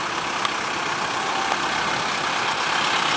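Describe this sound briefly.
Road traffic.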